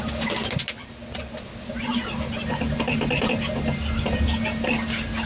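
Scattered light clicks and taps of semolina cakes being picked up and turned over by hand on a flat griddle pan, in a few short clusters, over a faint steady hum.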